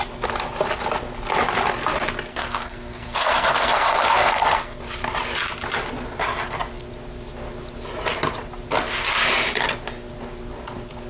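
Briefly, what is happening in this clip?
Paper and plastic McDonald's food packaging being handled and opened, with crinkling and tearing in irregular bursts.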